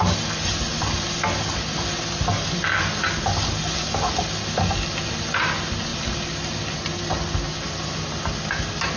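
Sliced shallots, green chillies and crushed ginger and garlic sizzling steadily in hot coconut oil in a nonstick frying pan. Scattered clicks and knocks come from a wooden spatula and a bowl against the pan as the food is stirred.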